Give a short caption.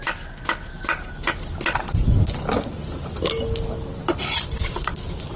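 Kitchen knife chopping pumpkin on a wooden cutting board.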